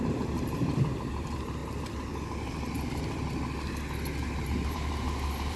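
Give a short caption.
City bus engine idling, a steady low hum that grows as the bus gets near.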